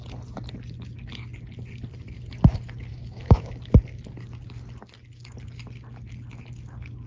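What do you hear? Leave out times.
Pomeranian puppy licking and lapping ice cream from a paper cup: a run of small wet smacks and clicks.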